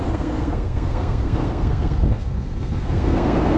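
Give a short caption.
Wind buffeting the microphone.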